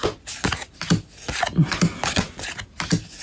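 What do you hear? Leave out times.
Pokémon trading cards being flicked through in the hand, each card slid off the front of the stack to the back. This makes a dozen or so short, irregular paper snaps and rustles.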